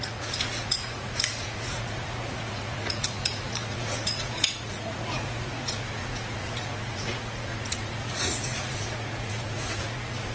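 Chopsticks clicking and scraping on a ceramic plate while braised fish is eaten, with scattered sharp clicks in small clusters over a steady low hum.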